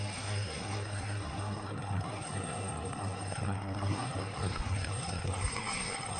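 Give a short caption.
Steady rushing of river water, an even noise with no distinct events.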